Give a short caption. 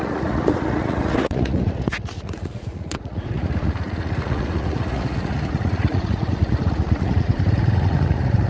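Motorcycle engine running at a steady cruising speed under wind noise.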